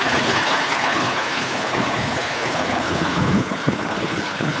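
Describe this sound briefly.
The steam-hauled special train of A2 986 rolling past close by as a steady rush of rail noise.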